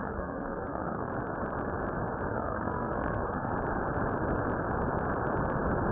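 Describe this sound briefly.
Loud, steady rushing roar picked up by the microphone of an Estes Astrocam riding on a model rocket as it lifts off on a C6-5 motor and climbs: motor thrust and air rushing past the airframe.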